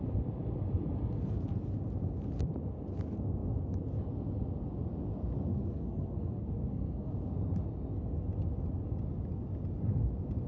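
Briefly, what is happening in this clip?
Steady low rumble of a car's cabin noise, heard from inside the car.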